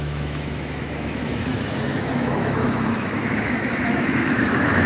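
A road vehicle passing by: an even rushing noise that swells to its loudest near the end, then begins to fade.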